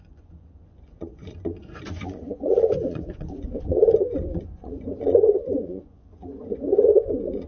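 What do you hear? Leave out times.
Domestic pigeon cooing.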